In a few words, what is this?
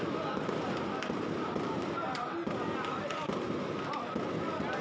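firecrackers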